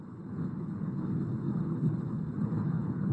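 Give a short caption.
Roar of the erupting La Palma volcano's vent as it throws up a lava fountain and ash column.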